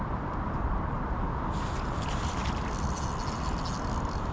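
Steady rush of river water with wind rumbling on the microphone. A little under two seconds in, a brighter hiss with fine rapid crackling joins in.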